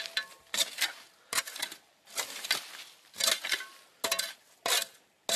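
Metal hand digger chopping and scraping into stony soil and leaf litter: about a dozen sharp strokes in irregular clusters, with metallic clinks where the blade hits stones.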